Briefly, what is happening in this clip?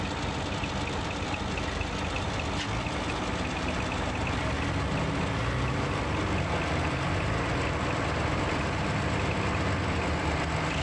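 Several diesel tractors hitched in a line running hard under load to drag a sugarcane-laden trolley and its tractor out of mud.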